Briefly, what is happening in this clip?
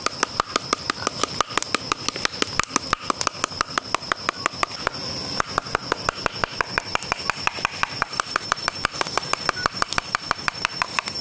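Cleaver chopping raw snake meat into mince on a round wooden chopping board.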